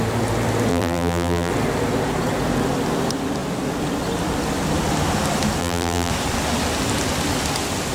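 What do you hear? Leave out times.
Steady rush of wind and blown snow on the microphone in a snowstorm, swelling and easing in gusts, with a low steady hum underneath.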